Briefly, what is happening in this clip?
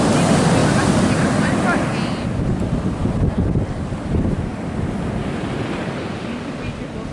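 Ocean surf breaking and washing on the beach, its roar swelling and easing with each set of waves, with wind buffeting the microphone.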